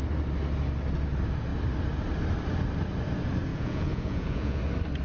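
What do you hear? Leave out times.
Car engine and road noise heard from inside a moving taxi.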